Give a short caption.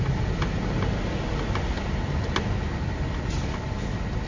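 Hand tools and bolts being worked on an engine's top cover.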